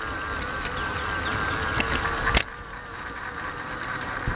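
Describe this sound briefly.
Small electric motor and gearing of a Bachmann large-scale rail truck running along the track, a steady wavering whine picked up from on board, with wheels clicking over the rails.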